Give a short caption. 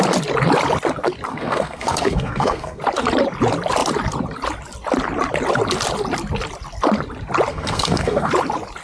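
Kayak paddle strokes.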